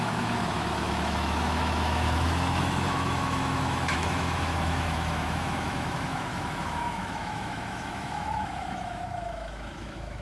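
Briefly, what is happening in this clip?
Turbocharged Kubota tractor's diesel engine working under load while blading sand.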